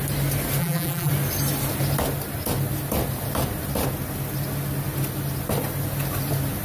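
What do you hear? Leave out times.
A cleaver chopping roast duck, each cut knocking sharply against a steel pan: about a dozen irregular knocks.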